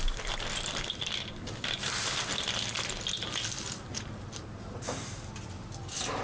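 Lala clams being scooped and shaken in a wire-mesh strainer over a wok of boiling water: shells clattering against one another and the mesh over the steady bubbling of the water.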